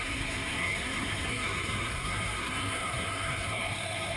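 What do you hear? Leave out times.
Cabin noise inside a UH-1Y Venom helicopter in flight with the side door open.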